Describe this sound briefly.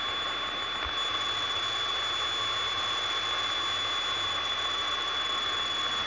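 Single-engine propeller airplane's engine and propeller running steadily at climb power, heard from the cockpit, with a steady high-pitched whine over the noise.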